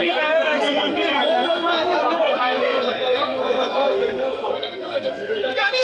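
Speech only: men's voices talking over one another in a lively exchange.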